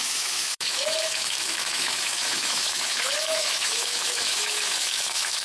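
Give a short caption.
Flour-dusted chicken wings deep-frying in hot oil in a wok: a steady bubbling sizzle of the oil around the pieces.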